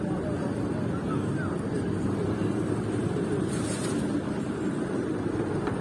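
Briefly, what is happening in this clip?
Busy city street traffic: cars idling and moving slowly, with several short car horn toots spread through it and the voices of people nearby.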